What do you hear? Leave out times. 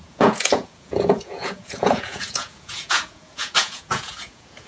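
Aerosol spray paint cans spraying in short bursts, with many irregular clicks and taps from cans and tools being picked up and set down in between.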